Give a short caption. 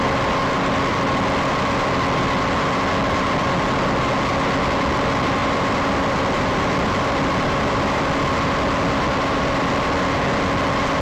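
Microlight trike's engine and propeller running steadily and loud under a dense rush of noise.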